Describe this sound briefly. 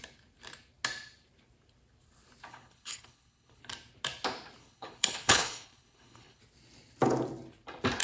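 Irregular metallic clicks and knocks as a screwdriver pries the snap ring out of a 4R70W automatic transmission's forward clutch drum, with the steel drum shifted in the hands.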